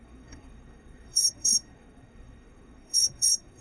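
A quadcopter motor's speed controller sounding short, high-pitched double beeps, two pairs about two seconds apart. This beep beep is the error signal that the supply voltage is wrong, here 5 volts, which is too low.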